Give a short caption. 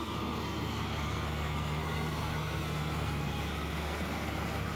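Kubota M6040SU tractor's diesel engine running under load as the tractor pushes mud with its front blade through a flooded paddy.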